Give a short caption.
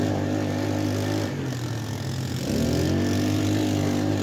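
Polaris Magnum ATV engine running under throttle while riding.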